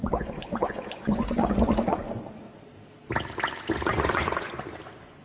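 Gurgling, bubbling water-like sounds in two swells of about two seconds each, the first starting under half a second in and the second about three and a half seconds in, each made of many quick clicks.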